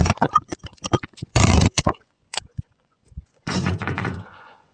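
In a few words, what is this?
hammer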